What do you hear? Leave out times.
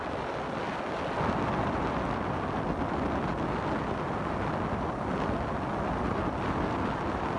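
Steady wind rush over the microphone mixed with engine and road noise from a moving motorcycle.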